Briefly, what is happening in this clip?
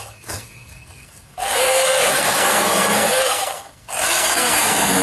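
Battery-powered 6-inch brushless mini chainsaw running under load as it cuts through a hard oak limb. It runs in five long runs separated by brief pauses, the motor's pitch bending as each run starts.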